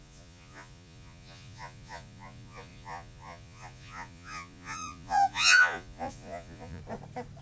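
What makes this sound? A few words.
puppy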